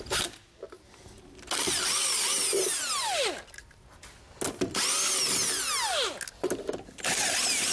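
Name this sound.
impact wrench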